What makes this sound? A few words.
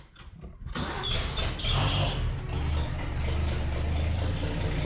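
truck engine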